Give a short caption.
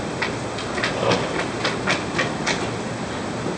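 Steady hiss with scattered short clicks and ticks, and a man's voice faint and indistinct beneath it.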